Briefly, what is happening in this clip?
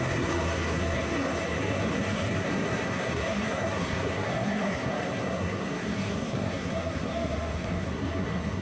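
Electric-hauled passenger train pulling out of the station, its coaches rolling past close by: a loud steady rumble with several held whining tones, easing slightly as it draws away.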